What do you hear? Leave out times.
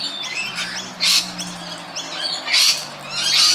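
Rainbow lorikeets and galahs calling.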